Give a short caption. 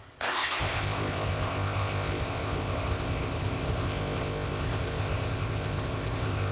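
A click and a short steady whine.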